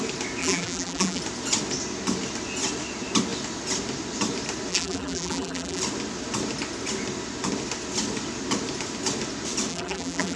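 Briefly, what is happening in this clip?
Motorized treadmill running at a walking pace: a steady hum from the belt and motor, with footsteps landing on the deck as a string of soft knocks.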